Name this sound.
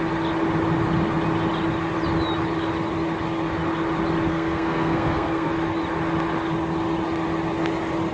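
machine hum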